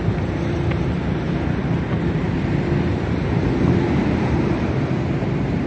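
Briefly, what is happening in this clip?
Street traffic noise: a steady hum of vehicle engines around a taxi rank, with wind rumbling on the microphone.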